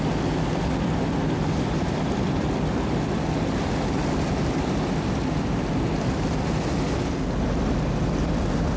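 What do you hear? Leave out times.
Bow wave and wash of a passing container ship, a steady rush of churning water along the hull, with a low steady hum under it.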